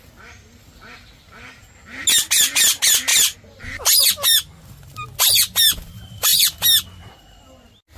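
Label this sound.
parrot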